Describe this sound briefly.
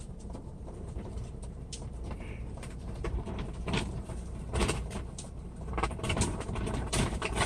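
Steady low hum of an SUV's engine heard from inside its rear cargo area.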